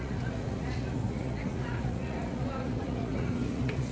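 Background chatter of diners in a busy restaurant over a steady low hum, with no single voice standing out.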